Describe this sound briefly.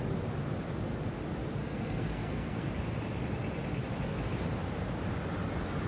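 Steady city traffic ambience: a continuous rumble of cars and other road vehicles.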